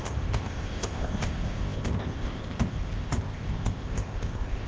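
Stylus tapping faintly on a tablet screen during handwriting: a scatter of small, irregular ticks over a low steady background hum.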